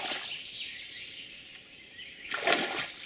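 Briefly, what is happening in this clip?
Footsteps of a person wading in rubber waders through shallow floodwater and wet grass, splashing and sloshing at each step.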